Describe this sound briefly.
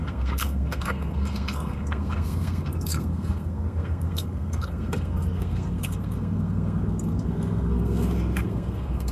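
Close-up chewing and biting of a crispy fried chicken sandwich, with many wet mouth smacks and clicks and some crunch, over a steady low hum.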